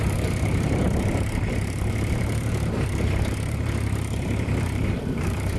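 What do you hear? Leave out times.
Farm tractor's diesel engine running steadily under a driver's hands while it is driven across a field, heard close up from the seat, its pitch and level shifting a little a few times.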